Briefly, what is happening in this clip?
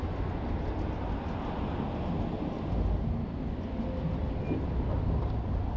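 City driving sound picked up by a camera mounted on the outside of a moving car: a steady low rumble of road and engine noise with the traffic of the street around it.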